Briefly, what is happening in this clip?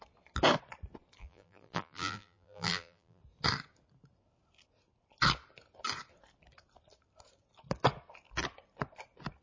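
Close-miked chewing of vegetable hakka noodles.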